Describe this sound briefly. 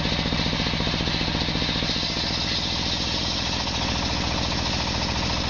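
Large circular table saw running steadily as planks of jackfruit wood are ripped on it, a loud rattling machine drone whose tone shifts several times as cuts start and finish.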